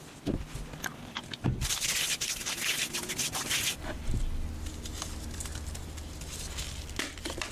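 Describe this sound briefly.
Blocks of gym chalk coated in pigment powder and glitter crushed and squeezed by hand, a dense run of crunching and crumbling with a few low thumps.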